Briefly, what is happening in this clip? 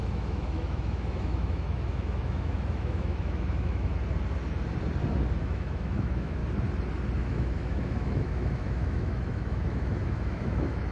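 Tractor engines running steadily in a column of farm tractors, a continuous low diesel rumble.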